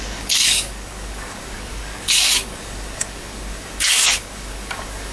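Three short rustling noises about a second and three-quarters apart, over a low steady hum.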